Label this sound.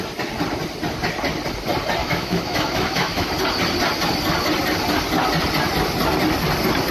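steam train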